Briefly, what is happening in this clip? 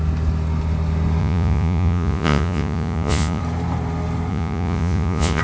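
Caterpillar mini excavator's diesel engine running steadily under load, with its bucket scraping and clanking against a large buried tank. Sharp knocks stand out a dozen or so times.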